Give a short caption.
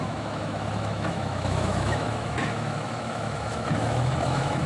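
Diesel farm tractor engine working under load in mud.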